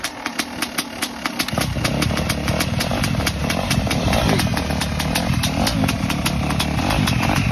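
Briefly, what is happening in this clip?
Freshly rebuilt Yamaha YZ250 two-stroke single-cylinder engine running after its top-end rebuild, with a fast, even firing note.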